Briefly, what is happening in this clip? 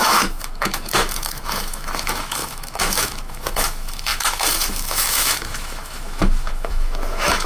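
Foil trading-card pack wrappers being torn open and crinkled, a series of sharp rips and crinkling bursts, along with a cardboard hobby box being handled.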